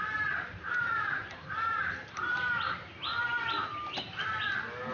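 A crow cawing over and over, a steady run of harsh caws about two a second.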